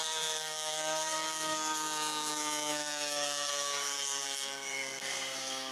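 40cc DLE twin-cylinder two-stroke gas engine of a large RC model plane running in flight overhead, its propeller buzz sliding slowly down in pitch as the plane passes.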